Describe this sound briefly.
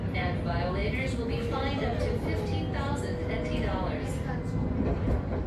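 Kaohsiung light rail tram running along the line, heard inside the car.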